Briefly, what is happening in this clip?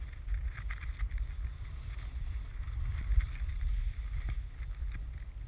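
Wind rumbling on a pole-mounted camera's microphone as a snowboard rides through deep powder, with a faint hiss and scattered light scrapes of snow under the board.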